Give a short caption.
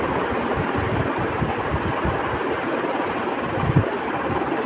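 A metal spoon stirring and scraping pieces of fish in a kadai over a steady background hiss, with a few soft knocks of the spoon.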